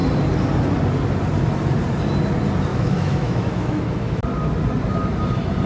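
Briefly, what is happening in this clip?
Hitachi Zaxis 350LC excavator's diesel engine and hydraulics running with a steady drone.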